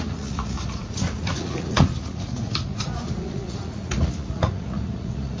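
Scattered light clicks and taps from handling a plastic oil filter housing cap and small tools over an oil drain bucket while its O-rings are being changed, with one sharper knock about one and a half seconds in. A steady low hum runs underneath.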